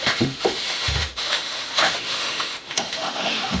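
Scissors snipping through plastic bubble wrap, the wrap crinkling and crackling irregularly as it is cut and handled.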